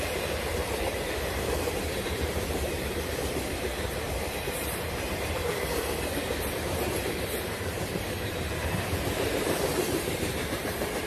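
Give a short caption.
Freight train of boxcars, tank cars and covered hoppers rolling past: a steady, loud rumble of the cars' steel wheels on the rails.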